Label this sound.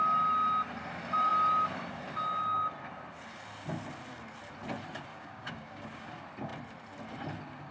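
wheel loader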